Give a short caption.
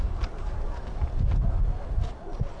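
Cats' paws thudding and pattering on a springy trampoline mat as they run and pounce.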